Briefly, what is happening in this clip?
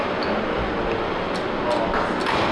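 Indistinct voices over a steady street background noise.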